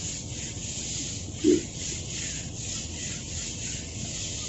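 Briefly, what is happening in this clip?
Whiteboard eraser rubbing over the board in a run of quick back-and-forth strokes, a faint, evenly pulsing swish.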